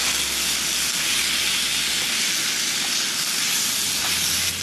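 Beef strips and vegetables sizzling steadily as they fry in a pan over a gas burner, with the burner's hiss underneath, while a spoon stirs them.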